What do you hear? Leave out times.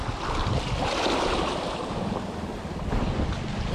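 Small sea waves washing and splashing over rocks at the shoreline, with wind buffeting the microphone; the noise swells and eases as each wave comes in.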